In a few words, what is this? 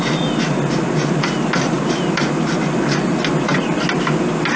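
threaded plug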